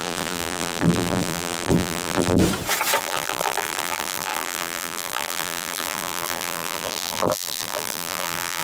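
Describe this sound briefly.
Dry Afrik palm-fibre stuffing crackling and rustling as hands tease it apart and spread it over a chair seat, in many fine, irregular crackles.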